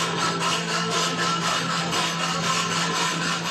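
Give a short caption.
Machine tool running.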